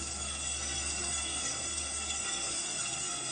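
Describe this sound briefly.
Lathe grooving tool cutting a grease groove into a large cast phosphor bronze bushing, dry, the cut ringing with a steady high-pitched squeal.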